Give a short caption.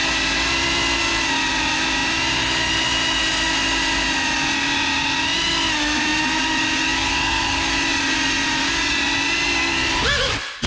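GEPRC FPV drone's brushless motors and propellers buzzing steadily in flight, the pitch wavering a little with throttle.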